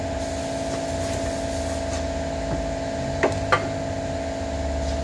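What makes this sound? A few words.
power wrench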